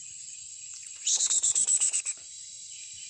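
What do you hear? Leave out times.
Steady high-pitched drone of insects in the vegetation.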